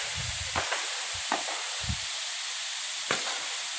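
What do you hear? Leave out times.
Steady hiss of rushing water.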